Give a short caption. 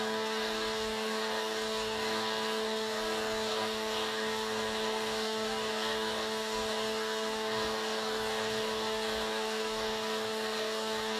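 Paramotor trike's engine and propeller running at a steady throttle in flight, a loud, even drone whose pitch holds constant throughout.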